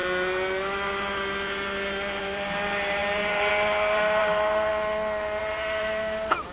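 Small model aircraft engine running at high throttle through a takeoff run, its note creeping slightly higher. Near the end a sharp click, after which the engine note wavers and drops.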